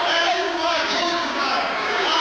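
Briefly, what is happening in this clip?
A man speaking into a handheld microphone over the arena's public-address system, with a murmuring crowd under it.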